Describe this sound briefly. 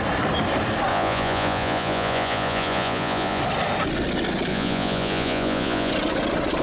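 Passing train with wheels clattering over the rail joints, hauled by a steam locomotive.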